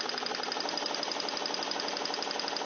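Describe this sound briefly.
Barudan multi-needle embroidery machine stitching a cap at high speed, a fast steady chatter of the needle bar.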